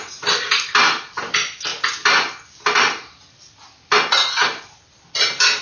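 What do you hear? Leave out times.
Dishes and cutlery clattering as food is served: serving tongs clinking against a metal frying pan and plates. The clatter is dense and irregular.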